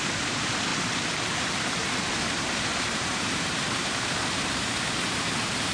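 Water-play fountain jets shooting up and splashing back down into a shallow pool, a steady sound of falling water.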